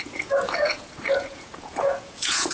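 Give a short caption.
A man chewing a mouthful of spicy buffalo meat and rice eaten by hand, with many short wet clicks and smacks of the mouth.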